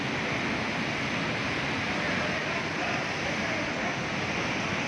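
Fast-flowing floodwater rushing in a steady, unbroken wash of water noise.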